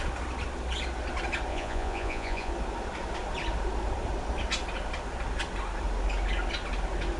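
Budgerigars chattering in their cage: many short, scattered chirps and twitters, over a low steady hum.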